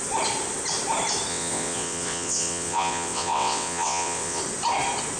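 Brown-headed spider monkey giving short high calls that drop in pitch, about one a second, over a steady high-pitched drone of insects.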